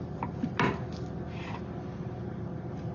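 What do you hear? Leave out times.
Kitchen knife slicing and dicing a block of Spam on a wooden cutting board.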